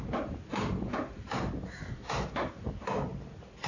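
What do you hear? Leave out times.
Heavy butcher's cleaver chopping through beef ribs on a wooden block.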